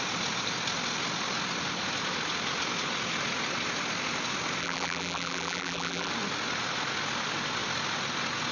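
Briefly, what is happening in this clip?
Truck-mounted mobile crane's diesel engine running steadily while the crane holds and swings a heavy steel load.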